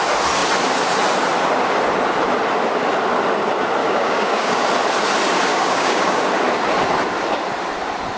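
Keihan electric train running past the platform, a steady loud rush of wheels and motors with wheels clattering over the rail joints, easing off near the end.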